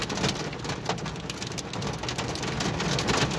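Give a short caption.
Hail and heavy rain pelting a car's roof and windshield, heard from inside the car as a dense, steady clatter of small impacts.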